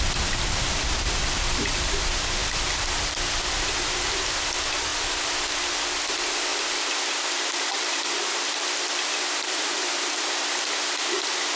막걸리 만들기 발효 과정 (시작 48시 후에) fermentation of rice wine (after 48ho
막걸리 만들기 발효 과정_(시작 48시 후에) fermentation of rice wine (after 48hours))
강원도, 대한민국, 19 November